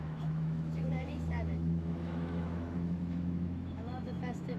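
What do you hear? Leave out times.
Car idling at a drive-thru window: a steady low hum in the cabin, under faint voices.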